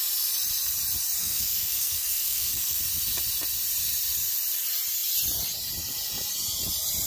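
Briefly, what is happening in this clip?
Compressed air rushing through a venturi coolant vacuum-fill tool on a truck's degas bottle.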